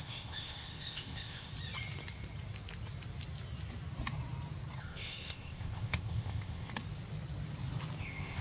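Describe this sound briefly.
A steady, high-pitched drone of insects, with a low hum underneath.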